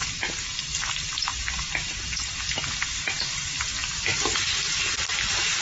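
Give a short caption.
Minced garlic sizzling in hot oil in a wok, with frequent small pops.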